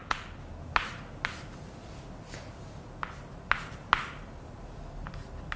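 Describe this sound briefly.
Chalk tapping and scraping on a blackboard as someone writes.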